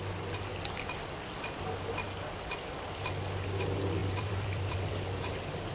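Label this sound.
knocking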